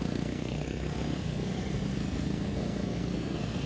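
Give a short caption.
Quad bikes (ATVs) riding past one after another, their engines running loud.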